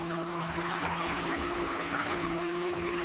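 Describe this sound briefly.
A car spinning donuts with its tyres squealing continuously against the tarmac, the squeal wavering in pitch as it circles. Under it, the engine is held at steady high revs.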